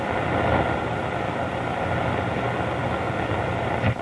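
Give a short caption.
Canadian General Electric C701 tube console radio hissing with static through its speaker as it is tuned between stations.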